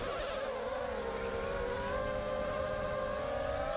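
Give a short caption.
Brushless motors and propellers of a small FPV racing quadcopter (Xhover 2204 2300kv motors on an MXP230 frame) whining as it flies, the pitch dropping and climbing with the throttle.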